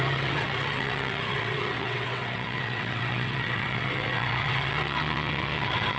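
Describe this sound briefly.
Motorcycle engine idling steadily, soon after a cold start on the choke.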